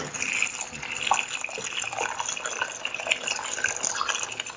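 Hot water pouring in a steady stream from a kettle into a saucepan of peas, potato and carrot, splashing onto the vegetables; the pour stops at the very end.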